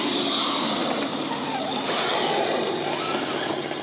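Small electric motor and gears of a radio-controlled rock crawler whirring steadily as it crawls over rocks, with water from a pumped spray bar splashing down around it.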